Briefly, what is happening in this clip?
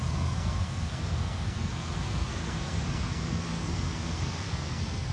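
Steady low hum and air rush of the showroom's air conditioning and dehumidifying chillers, which pull the humidity out of the building.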